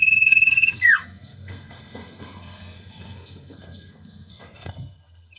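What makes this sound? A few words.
iora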